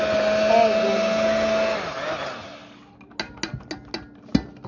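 Electric hand mixer running steadily with its beaters in a thick cookie dough in a metal bowl, then switched off about two seconds in and winding down over about a second. A series of sharp clicks and knocks follows near the end.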